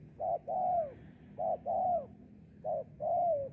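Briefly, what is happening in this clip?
Spotted dove cooing loudly and over and over: short arched notes, mostly in twos and threes, with brief pauses between phrases.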